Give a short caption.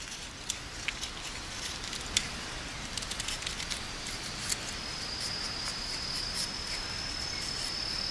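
A knife blade shaving thin curls from a wooden stick to make a feather stick, heard as scattered short scrapes and clicks.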